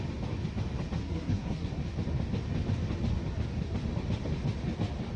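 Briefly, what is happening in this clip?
Passenger train wheels clattering over the rail joints.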